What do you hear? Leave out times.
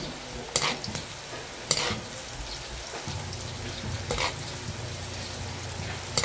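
Chicken intestines (isaw) deep-frying in hot oil in a metal wok, a steady sizzle. A wire spider strainer stirs them, with sharp clinks against the wok now and then.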